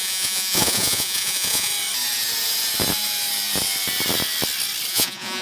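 Angle grinder with a cut-off wheel cutting through the trike's old metal axle: a loud, steady, high-pitched grinding that cuts off suddenly near the end. The axle is being cut out because it was stuck.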